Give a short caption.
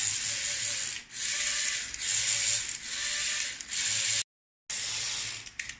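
Remote-control toy cockroach's small geared motor and leg mechanism running in many short stop-start runs as it is driven to crawl.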